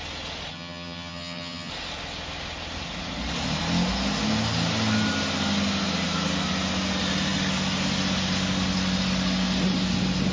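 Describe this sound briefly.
Class 165 diesel multiple unit's underfloor diesel engines opening up as it pulls away from the platform.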